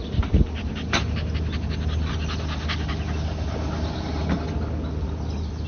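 Dog panting rapidly close by, a quick run of short breaths.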